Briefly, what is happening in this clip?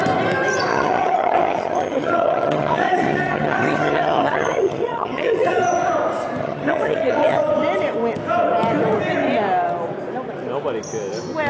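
Basketball bouncing on a hardwood gym floor as it is dribbled, under a constant clamour of voices echoing around the large hall.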